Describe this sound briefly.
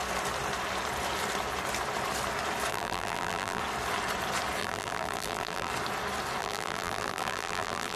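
Pork and vegetables sizzling steadily in a stainless steel pot.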